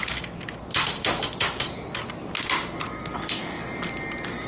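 Typing on a Vivitar LVLUP Pro gaming keyboard: irregular key clicks and taps, which stop about three and a half seconds in.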